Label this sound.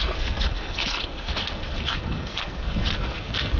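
footsteps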